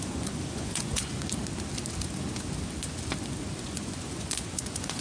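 Wood fire crackling faintly: scattered sharp pops at irregular intervals over a low steady rumble.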